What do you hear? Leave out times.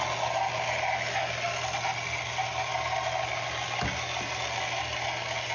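The battery-powered electric motor and gearing of a 1968 Ideal Motorific Boaterific 'Outboard Avenger' toy outboard running steadily as it drives the boat along, with a few light knocks scattered through.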